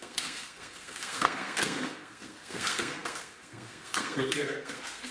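Cardboard packaging of a flat-pack table being slit with a utility knife and handled: bursts of scraping and rustling, with two sharp clicks about one and a half seconds in. A short murmured voice comes in near the end.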